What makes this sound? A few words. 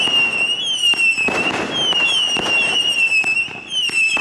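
firework cake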